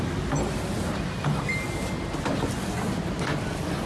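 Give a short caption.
A thick rope being hauled up over a tower railing by hand.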